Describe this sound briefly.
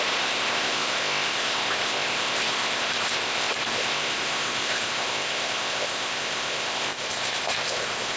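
Large wels catfish thrashing at the surface beside the boat as it is reached for.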